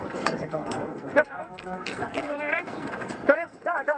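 Metal-framed driving carriage rattling and clattering as it is driven at speed behind a single horse, with the driver's short, repeated voice calls urging the horse on.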